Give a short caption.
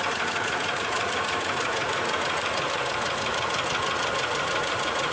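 Mitsubishi Strada Triton's four-cylinder diesel engine idling rough, with a steady, rapid 'tak-tak-tak' knock that goes on while the injectors are unplugged one at a time. The mechanic suspects injector number 1 as the cause of the knock.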